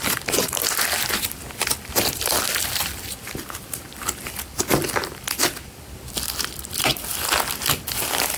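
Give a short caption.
Hands squeezing and stretching glossy slime, giving a dense run of sticky clicks, crackles and pops that come in clusters with brief quieter pauses.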